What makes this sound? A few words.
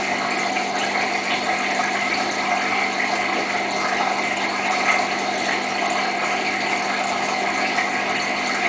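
washing machine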